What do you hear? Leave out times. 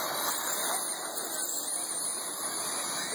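Electric RC race cars' motors whining high and wavering as the cars race, over a steady hiss.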